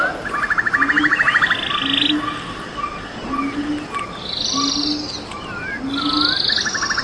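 Frogs and birds calling together. Short low croaks come about once a second, several rapid buzzy trills sound over them, and short bird chirps slide up and down between.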